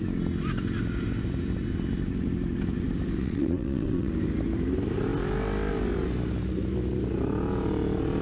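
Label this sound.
motorcycle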